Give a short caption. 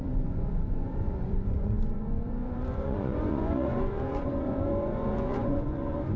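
Ferrari F12 Berlinetta's 6.3-litre V12 accelerating hard, heard from inside the cabin.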